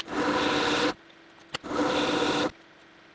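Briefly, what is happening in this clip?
Lathe turning a 3D-printed plastic pulley.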